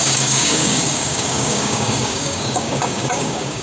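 Water hissing from a garden hose spraying a scooter's front wheel, dying away about a second in. Near the end come three quick, sharp clicks.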